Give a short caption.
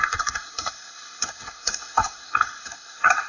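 Typing on a computer keyboard.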